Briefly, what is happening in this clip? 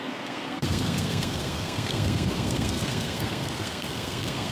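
Grey squirrels foraging at a pile of peanuts, with a dense patter of small crackles and clicks from shells and dry leaves being handled, over a steady low rustle.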